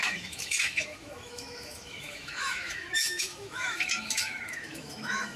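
Several sharp clacks, some in quick pairs, over faint background voices.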